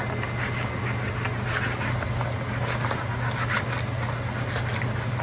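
Sauce-coated fried chicken wings squelching and clicking as they are tossed by hand in a plastic bowl of creamy sauce, many small irregular wet sounds, over a steady low hum.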